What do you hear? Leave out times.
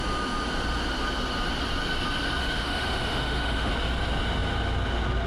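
JR East E217-series electric train pulling out of a station, its Mitsubishi IGBT VVVF inverter whining in pitched tones that climb as it accelerates, over the rumble of wheels on rail.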